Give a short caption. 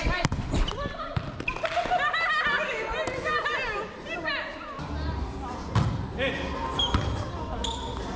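Volleyball bouncing on the hardwood gym floor and being struck, a scattering of sharp thuds that echo in the large hall, over players' chatter.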